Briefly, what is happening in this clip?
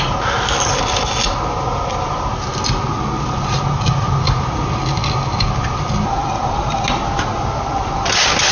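Fine abrasive paper rubbed on the painted tin toy boat's parts.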